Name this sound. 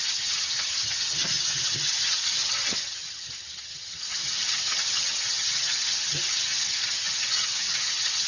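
frying pan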